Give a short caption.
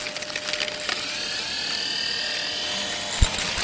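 Shark Navigator upright vacuum running on a shaggy rug, its brushroll picking up small hard debris that crunches and rattles up through the nozzle in a stream of clicks over the steady motor.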